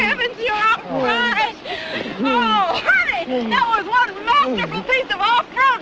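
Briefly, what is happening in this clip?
Several people's excited voices, exclaiming and laughing without a pause.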